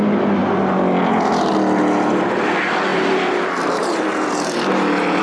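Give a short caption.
Thunder Truck race trucks' engines running laps on a paved oval.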